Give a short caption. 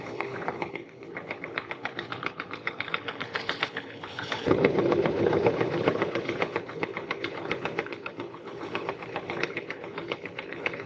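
Electric meat grinder running and crushing round cookies fed through its metal hopper.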